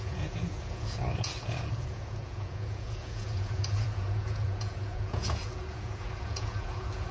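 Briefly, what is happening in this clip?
A stir-fry of chicken, tomato and onion being stirred in a small saucepan over a lit gas burner. There is a steady low hum, with a few sharp knocks of the utensil against the pan.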